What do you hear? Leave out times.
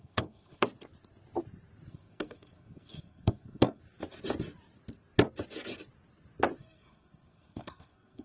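Kitchen knife cutting through raw duck meat and bone on a cutting board: irregular sharp knocks of the blade hitting the board, with scraping and rubbing between them.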